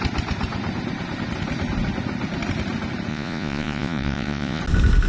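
Single-cylinder diesel engine of a two-wheel walking tractor chugging in rapid, even beats as it pulls a trailer heavily loaded with rice sacks. About four and a half seconds in, the sound switches abruptly to a louder, deeper run of engine beats.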